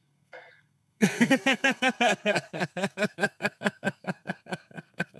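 A person laughing hard after a joke: after a short breath, a long run of quick pitched 'ha-ha' pulses, about six a second, starting about a second in and easing slightly toward the end.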